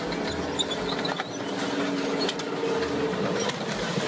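Military tank running over and crushing a minivan: the engine drones steadily under load while the tracks clank and metal crunches beneath it.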